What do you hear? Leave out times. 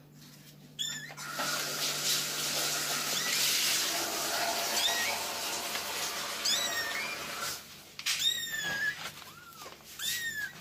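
Newborn kittens mewing over and over.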